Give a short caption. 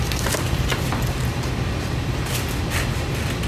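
Scissors cutting through folded construction paper: scattered light snips and paper rustling over a steady low room hum.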